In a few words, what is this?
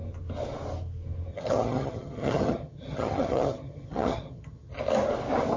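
hairbrush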